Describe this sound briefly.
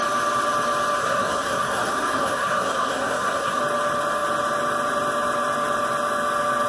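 Homemade CNC lathe running steadily while its tool turns an aluminium ball, a constant machine whine with several steady tones over a noisy hiss of cutting.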